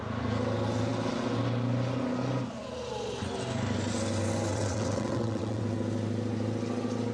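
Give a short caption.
Scania 143 V8 truck engine pulling hard as it accelerates.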